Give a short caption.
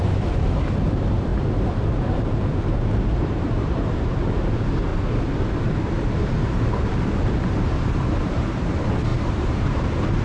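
Steady low rumble and hum of an underground metro station, with escalators and ventilation running and faint crowd murmur.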